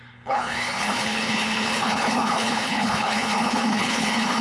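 Electric hand mixer switched on about half a second in, then running steadily with its beaters down in the pulp and seeds inside a hollowed pumpkin, loosening the insides.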